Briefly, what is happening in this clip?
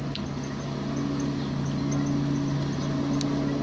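A coal train rolling past: a steady low hum over a rumble.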